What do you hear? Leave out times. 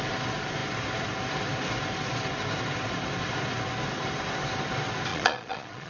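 Steady hum and hiss with a faint, even whine over a steaming wok of simmering curry stew.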